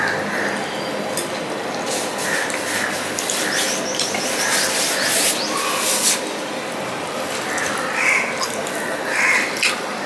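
Eating sounds: fingers squishing and mixing rice and curry on a steel plate, with chewing and small mouth clicks, and a tissue rustling across the mouth around the middle. Crows caw now and then in the background.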